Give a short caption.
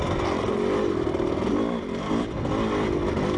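Off-road dirt bike engine running hard on a trail, its pitch rising and falling continuously as the throttle is rolled on and off, with rough low rumble from the ride.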